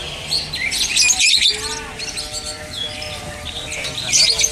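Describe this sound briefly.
Lovebirds chirping in several short, high-pitched bursts.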